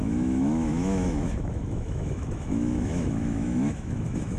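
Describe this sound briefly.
Dirt bike engine heard close up from the rider's helmet, revving up and down while climbing a snowy track.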